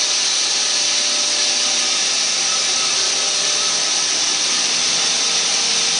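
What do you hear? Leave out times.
Indotech ITM-600VPS plate saw running as it cuts a thick metal slab, making a steady, loud hiss with a faint hum underneath.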